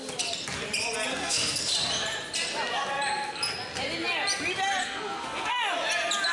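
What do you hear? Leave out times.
A basketball being dribbled on a hardwood gym floor during play, with the voices of players and spectators in a large gym.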